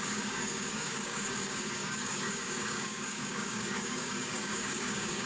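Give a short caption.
Cordless drill running steadily at speed, boring a larger bit through very hard ceramic wall tile to enlarge a hole.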